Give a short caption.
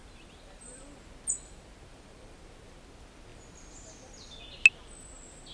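Outdoor ambience with a steady background hiss and a few high bird chirps.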